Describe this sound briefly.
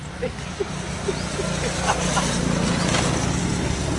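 A motorcycle running along the road, its engine hum growing steadily louder as it approaches.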